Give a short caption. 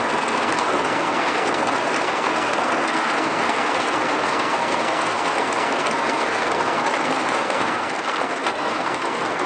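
Heavy cloudburst rain pouring down in a dense, steady hiss.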